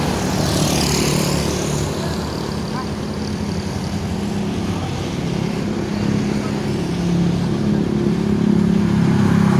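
Large bus's diesel engine idling with a steady low hum. A vehicle passes close by on the road about a second in, and another near the end.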